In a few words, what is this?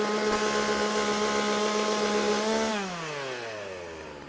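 chainsaw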